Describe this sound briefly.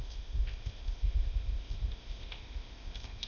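Keys jingling and scattered light clicks of small hard items being handled, over a low steady rumble.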